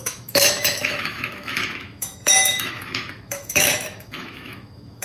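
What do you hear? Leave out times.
Ice cubes clinking against glass as they are picked by hand out of a glass bowl and dropped one at a time into a stemmed glass: a dozen or so sharp clinks at irregular intervals, with soft handling between them.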